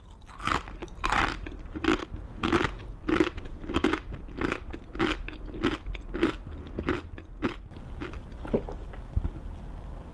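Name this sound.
rice cracker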